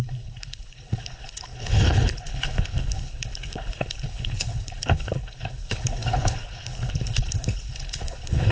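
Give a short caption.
Water sloshing and gurgling over a low rumble.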